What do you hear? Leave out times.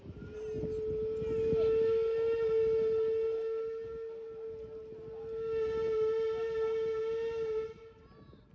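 Steam whistle of the paddle steamer Waverley sounding three blasts at one steady pitch.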